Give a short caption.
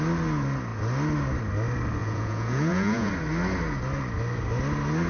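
Ski-Doo Freeride 850 Turbo snowmobile's two-stroke engine revving up and down again and again as the throttle is worked while pushing through deep, heavy snow.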